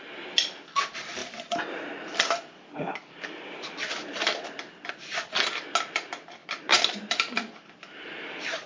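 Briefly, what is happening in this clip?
Irregular clatter, knocks and clicks of hard parts being handled at a kitchen sink while its drain and P-trap are worked on.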